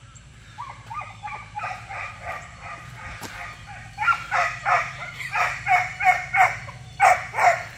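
Giant Schnauzer puppy barking in quick runs, about three barks a second, starting softly about half a second in and getting much louder halfway through. A low steady hum runs underneath.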